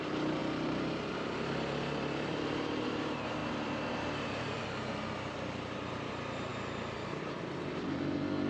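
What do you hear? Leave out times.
Zontes G155's 155 cc single-cylinder four-stroke engine heard from the saddle while riding.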